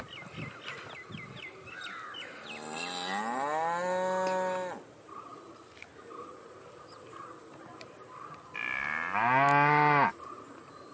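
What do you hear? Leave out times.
Cattle mooing.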